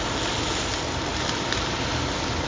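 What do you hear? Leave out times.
Steady rushing noise of a burning building being hosed down with water, with a few faint cracks.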